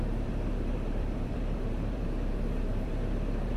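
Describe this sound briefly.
Hong Kong double-decker electric tram heard from inside: a steady low rumble and hum.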